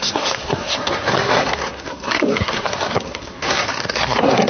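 Makeup items being handled at a trolley: rustling and crinkling with scattered light clicks, the rustling growing busier near the end.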